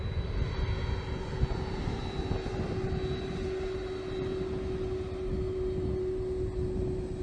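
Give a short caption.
Boeing 747-400ERF freighter's four jet engines running at taxi power as it rolls slowly past: a steady jet roar with a constant high whine.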